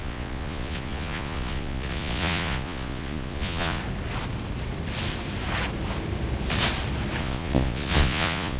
grass noises
walking on grass
ambience, field-recording, grass